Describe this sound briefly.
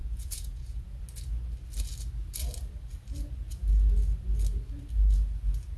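Small knitting progress keepers (charm stitch markers) clicking and ticking as they are fiddled with and fastened by hand, in scattered sharp clicks, with a few soft low handling thumps.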